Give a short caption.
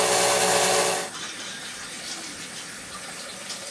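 Electric mixer running at speed.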